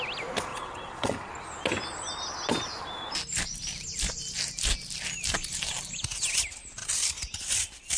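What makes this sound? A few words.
meat chopping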